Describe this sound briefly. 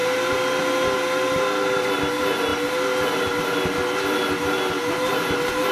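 Wet/dry shop vacuum running steadily with a motor whine, its hose nozzle run over clothing to suck off fiberglass strands. The whine's pitch wavers slightly as the nozzle moves.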